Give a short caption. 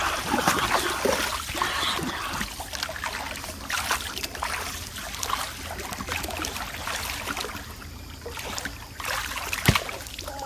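Bare feet wading through a shallow stream, with scattered splashes and water trickling.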